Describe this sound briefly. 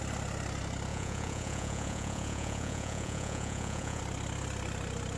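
Swaraj 744 4x4 tractor's three-cylinder diesel engine running steadily under load while pulling an implement through soft, wet sand.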